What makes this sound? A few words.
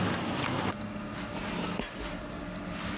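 monkey eating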